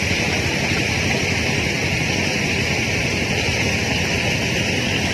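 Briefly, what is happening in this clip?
Steady outdoor ambient hiss, even throughout, with no distinct events.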